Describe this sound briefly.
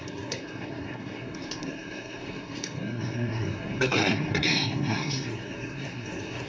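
Metal hairdressing scissors and tools clicking and clinking as they are handled during a haircut.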